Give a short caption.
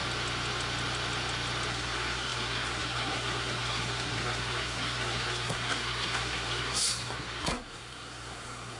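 Semi truck's diesel engine idling steadily, heard from inside the cab.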